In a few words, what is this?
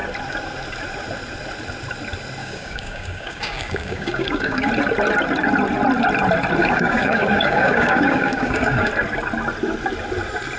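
scuba bubbles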